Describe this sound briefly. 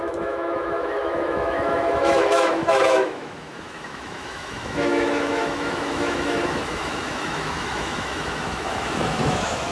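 Amtrak Acela trainset sounding its horn.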